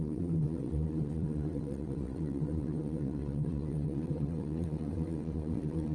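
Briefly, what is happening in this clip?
Steady rumble of a jet airliner's engines and airflow heard inside the passenger cabin.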